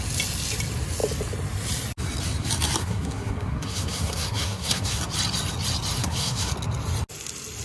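A metal utensil rubbed and scraped against a stone, in repeated strokes. At the start and again near the end, a spoon stirring frying onions in an aluminium pot over a wood fire.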